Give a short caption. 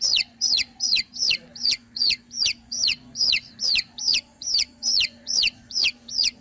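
Oriental magpie-robin nestlings begging.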